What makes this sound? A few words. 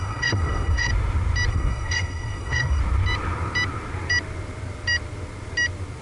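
variometer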